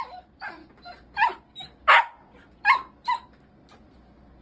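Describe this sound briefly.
A puppy barking in a string of about a dozen short barks, some loud and some soft.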